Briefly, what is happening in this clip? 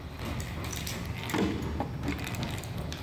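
Metal spoons knocking and clattering on a tiled floor as a kitten bats at them: a few scattered knocks.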